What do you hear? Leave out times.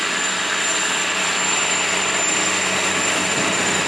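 Case IH 535 Quadtrac's diesel engine pulling under load across the field with a 40-foot Great Plains Turbo Chopper. It grows steadily louder as the tractor comes close.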